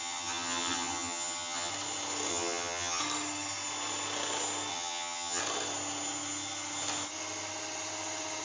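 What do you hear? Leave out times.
Electric hand beater running steadily as it whips the ice-cream base of cream, mango and condensed milk.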